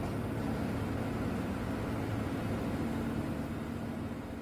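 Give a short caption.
Large engine running steadily at an even speed with a constant low hum.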